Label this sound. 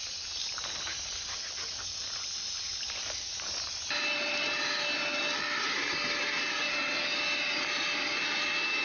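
vacuum cleaner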